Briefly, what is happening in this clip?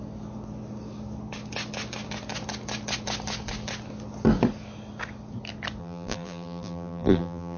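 Handling of a pump bottle of makeup setting spray.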